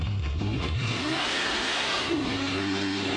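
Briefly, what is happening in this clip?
Super Gas drag car's engine heard from inside the cockpit: a heavy low rumble at the starting line.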